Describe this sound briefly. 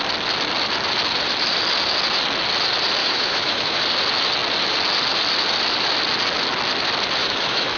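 Wind noise on a motorcycle's action-camera microphone during a ride.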